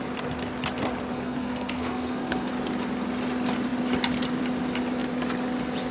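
A steady low mechanical hum, swelling slightly in the middle, with scattered light clicks and taps.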